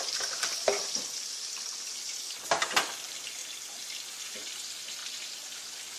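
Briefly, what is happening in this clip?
Pork chops frying in hot oil, a steady sizzle.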